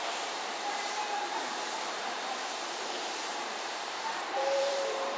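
JR West 227 series electric train approaching over the station points, a steady hiss of running noise. A short steady tone starts about four and a half seconds in.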